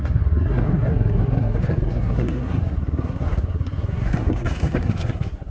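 Single-cylinder four-stroke engine of a Bajaj Boxer 150X motorcycle running with a steady pulse while riding over a loose gravel track, with gravel crunching and rattling under the tyres. The sound cuts off abruptly near the end.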